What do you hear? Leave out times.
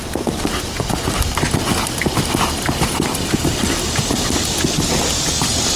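Hooves of a cantering warmblood-cross horse striking sand arena footing: a run of irregular dull thuds.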